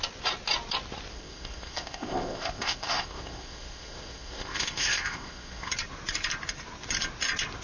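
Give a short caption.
Ratcheting wrench clicking in short runs, with light metal clinks, as nuts are tightened onto the long mounting bolts of a hydraulic control valve unit.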